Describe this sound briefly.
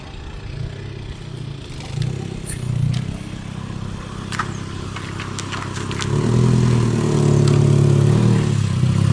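Suzuki Swift's small petrol engine running at low speed as the car drives up close.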